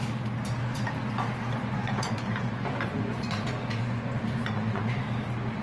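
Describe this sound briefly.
Dishes and metal utensils clinking and knocking now and then over a steady low hum.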